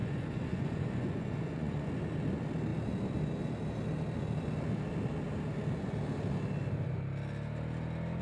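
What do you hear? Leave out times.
A 4-wheeler (ATV) engine running steadily while riding a dirt track.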